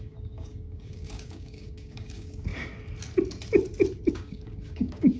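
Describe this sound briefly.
Small dog rummaging through a wooden half-barrel of kindling, sticks rustling, scraping and clattering against each other and the barrel as he digs for his chew toy.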